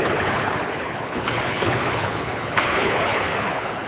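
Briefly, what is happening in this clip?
Foosball play: a handful of sharp knocks at irregular intervals as the ball is struck by the rod figures and hits the table, over a steady noisy background.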